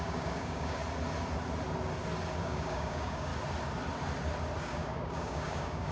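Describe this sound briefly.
Inside a Thomson-East Coast Line metro train running through its tunnel: a steady rumble and hiss of the train in motion, with a faint steady whine.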